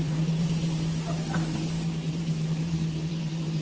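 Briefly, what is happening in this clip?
Stone-cutting machinery running.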